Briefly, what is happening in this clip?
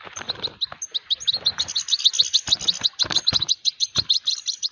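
European goldfinch twittering.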